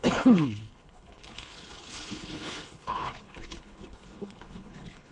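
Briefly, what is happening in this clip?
Dry grain feed poured from a plastic can into a wooden trough.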